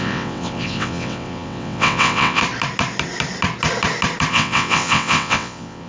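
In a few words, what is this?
plastic bowl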